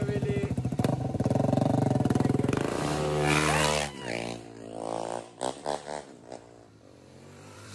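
A motorcycle engine passes close by, loud with a fast throbbing beat, then fades as the bike moves off. From about four seconds in, another motorcycle further down the road revs in several short bursts, each rising in pitch, before the engine sound dies away.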